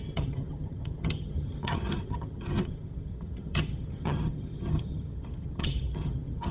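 Light clicks and clinks, spaced irregularly about a second apart, as new roller weights are set one by one into the metal variator housing of a GY6 scooter engine's belt drive.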